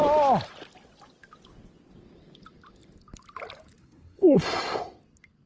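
A man's long, loud vocal exhale, then faint scattered drips and small splashes of water, and a short breathy 'oh, ouf' about four seconds in.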